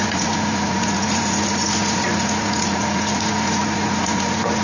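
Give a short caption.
Hot vegetable oil sizzling in a frying pan, with small pops over a steady hum.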